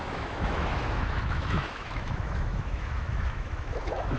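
Strong wind buffeting the microphone: a steady, loud low rumble of noise.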